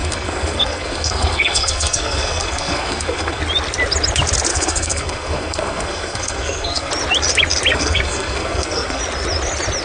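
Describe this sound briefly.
Several birds chirping and calling in short, scattered whistled notes.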